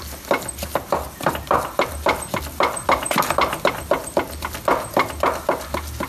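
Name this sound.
grout mixing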